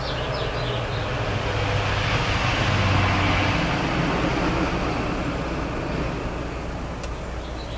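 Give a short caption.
A vehicle passing by.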